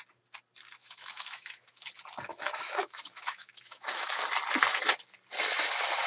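Crinkling and rustling of Topps Match Attax trading cards and their foil packet being handled, in short scraping spells, with two longer, louder stretches in the second half.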